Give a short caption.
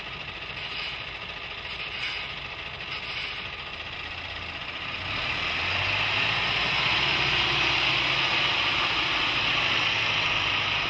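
Mercedes-Benz Unimog U 5023's four-cylinder diesel engine running at low speed.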